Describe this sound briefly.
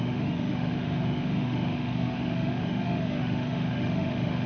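Delhi Metro train heard from inside the coach: a steady low running hum.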